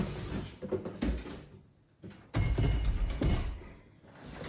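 Cardboard packaging being lifted off and handled: rustling and soft knocks, a brief pause, then several dull thuds, the loudest about three and a half seconds in.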